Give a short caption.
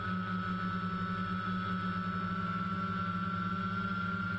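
Remote-controlled helicopter's electric motors and propellers whining steadily, heard close up through the camera it carries.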